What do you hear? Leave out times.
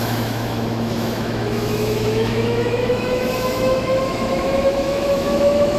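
Subway electric train pulling away from an underground platform: after a steady low hum while it stands, its traction motors whine in several tones that rise in pitch as it gathers speed, over wheel and rail noise.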